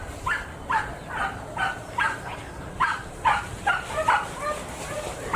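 Hunting dogs yipping on the trail of a wild boar piglet, in a quick string of short, high barks about two a second, with a brief pause about a second before the end.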